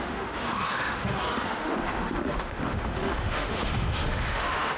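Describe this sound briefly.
Ice hockey play: skate blades scraping and carving on the ice, with sticks and puck knocking in quick, irregular clacks.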